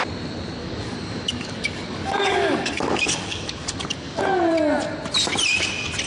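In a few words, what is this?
tennis rally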